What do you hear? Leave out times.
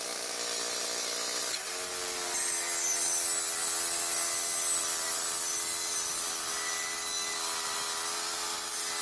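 Harbor Freight portable bandsaw mill running, its gasoline engine driving the band through a log as the saw head is pushed along.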